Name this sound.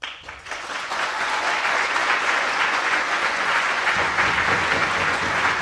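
applause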